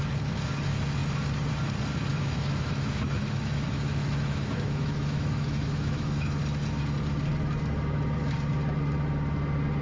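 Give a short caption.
Tractor engine running steadily under heavy load while its flail mulcher shreds thick, years-old blackberry bramble, the engine hum and the dense shredding noise together.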